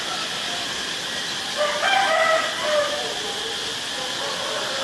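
A rooster crows once, a little under two seconds in, for about a second. Under it runs a steady high insect drone.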